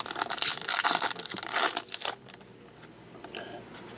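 Foil trading-card pack wrapper being torn open and crinkled, a dense run of rustling for about two seconds, then much quieter.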